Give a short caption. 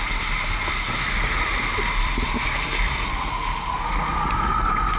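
Wind buffeting and rushing over a line-mounted action camera while a kiteboard rides across the water, with water hiss and splashing from the board. A faint, wavering whistle runs through it, and a few sharp clicks and knocks come now and then.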